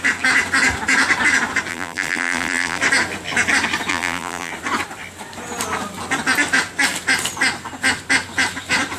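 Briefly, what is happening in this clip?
A flock of domestic ducks quacking continuously in rapid, overlapping calls, louder in stretches.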